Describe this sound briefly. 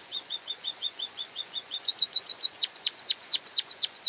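White-headed munia singing.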